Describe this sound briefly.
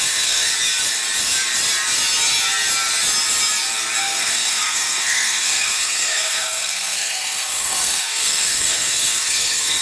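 Angle grinder grinding the inside edge of a steel tractor wheel rim, a loud, steady hiss with the grinder's motor whine, starting abruptly. It is grinding flat the rim where the old centre welds were gouged out.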